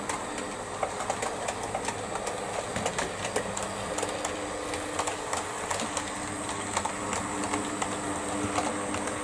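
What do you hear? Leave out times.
OO gauge model of a GER N7 tank locomotive running with its coaches, the motor whirring with a faint steady hum that shifts slightly in pitch, under a dense run of small irregular clicks from the wheels passing over the rail joints.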